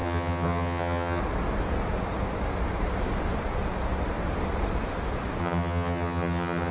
中山區圓山里, Taipei City - Highway
On the highway below, .Sunny afternoon
Please turn up the volume a little
Binaural recordings, Sony PCM D100 + Soundman OKM II